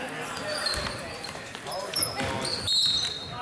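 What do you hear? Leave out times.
A basketball bouncing on a hardwood gym floor during live play, under many overlapping voices of players and spectators, all echoing in a large gym.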